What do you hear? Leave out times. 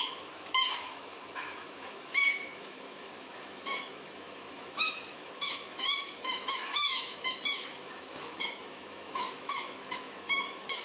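A dog chewing a squeaky toy, squeezing out short, high squeaks over and over in quick irregular runs.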